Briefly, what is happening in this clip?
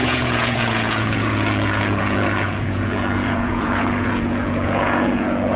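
A P-51D Mustang's Packard Merlin V-12 engine and propeller running loud and steady at display power.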